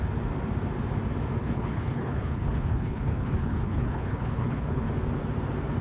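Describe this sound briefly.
Low, steady rumble of a motor tanker's engines while it manoeuvres in the harbour, with an uneven low buffeting through it.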